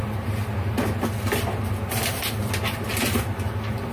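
A few light clicks and rustles of ingredients and a dish being handled, over a steady low hum.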